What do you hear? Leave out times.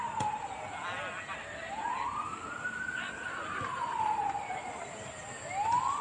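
A siren wailing.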